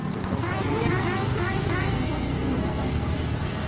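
A small scooter engine running with a low, steady rumble as a Honda Scoopy rides along the road.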